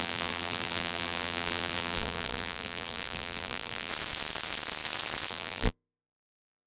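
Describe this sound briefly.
Radio static hiss from an SDR receiver in wideband FM mode, with no station audio coming through.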